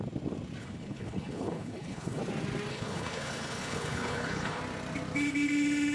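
Vintage 1920s car engines running as the cars pull away at low speed. About five and a half seconds in, a car horn sounds once, a loud blast of just under a second.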